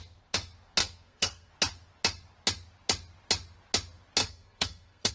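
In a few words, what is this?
hammer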